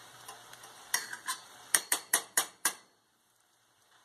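A spoon knocking and scraping against a stainless steel pot while scooping cooked rice and split peas: a few light clicks, then a quick run of about six sharp taps.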